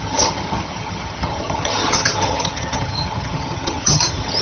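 Typing on a computer keyboard: irregular keystrokes coming in short scattered runs.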